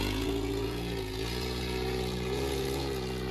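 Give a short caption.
Off-road buggy engine revving hard, straining under load as the buggy climbs a steep dirt slope. It comes in loud.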